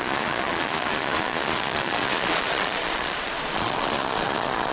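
Sea surf: waves breaking and washing up a beach, a steady rushing hiss that dips briefly about three and a half seconds in.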